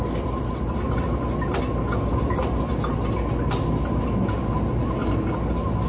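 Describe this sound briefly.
Steady background hiss with a few light clicks and taps from hands breaking a banana and placing the pieces on a plate.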